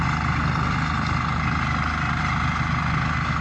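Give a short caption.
Walk-behind rotary tiller engine running steadily under load as its tines churn the soil.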